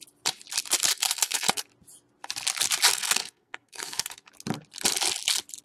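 Foil wrapper of a hockey trading-card pack being crinkled and torn open by hand, in about four loud spells of crinkling a second or so apart.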